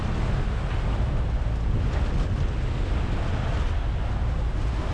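Steady wind buffeting the microphone, with sea water washing along the hull of a sailboat under way.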